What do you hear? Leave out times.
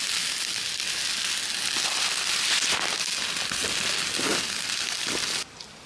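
Whole chicken roasting over glowing embers, sizzling and crackling.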